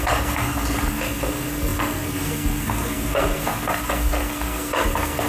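Minced meat frying in a nonstick pot, its water cooked off, with a steady sizzle, while a spatula stirs it, scraping and knocking against the pan in several sharp strokes.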